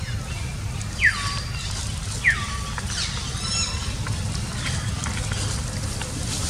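Two short, high calls about a second apart, each dropping sharply in pitch, then a thinner, higher call, over a steady low rumble.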